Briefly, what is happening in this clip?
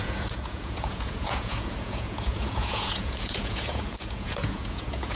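Light handling of cardstock and 3D foam adhesive dots: scattered small clicks and taps.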